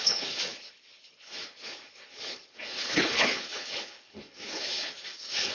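Rustling, clattering and knocking as office items are rummaged through and stuffed into a large bag, coming in irregular bursts with a sharp click about a third of a second in. Heard through a security camera's microphone.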